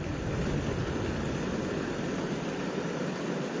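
Steady rush of water pouring over a small weir.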